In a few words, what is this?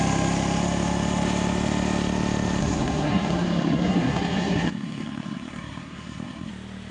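go-kart engine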